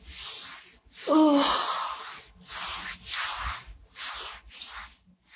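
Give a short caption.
A woman breathing heavily and fast, in quick noisy breaths.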